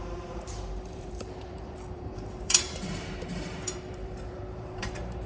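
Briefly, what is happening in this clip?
Scattered metallic clinks and knocks from steel parts of a conical twin-screw extruder's gearbox coupling being handled.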